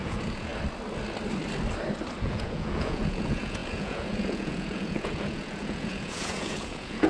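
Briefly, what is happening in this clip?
Mountain bike rolling along a dirt singletrack: steady tyre and drivetrain rattle.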